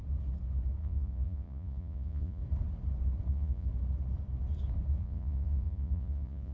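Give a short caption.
Car cabin road noise: a steady low rumble from the tyres running over a cobblestone street.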